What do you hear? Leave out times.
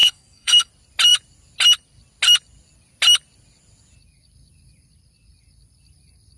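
Male grey francolin calling.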